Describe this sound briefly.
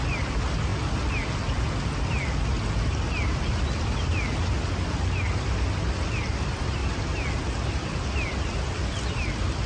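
Shallow river water running steadily over stones, under a low rumble.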